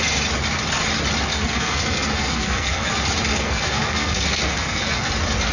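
Schwinn air bike's fan wheel spinning steadily as it is pedaled, a constant rush of moving air, with a couple of faint ticks from the mechanism.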